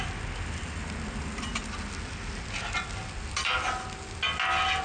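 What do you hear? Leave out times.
Food sizzling on a flat-top steel griddle, with metal spatulas scraping and clinking against the griddle surface several times.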